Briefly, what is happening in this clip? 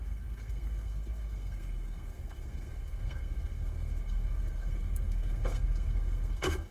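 Scattered clinks and knocks of dishes and utensils being handled.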